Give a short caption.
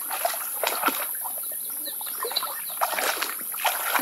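A person wading through knee-deep marsh water, legs sloshing and splashing at an irregular walking pace.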